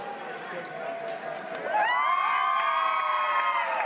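Spectators shouting and cheering, with many voices rising together in a loud burst about two seconds in and held for about two seconds, over a background murmur of voices.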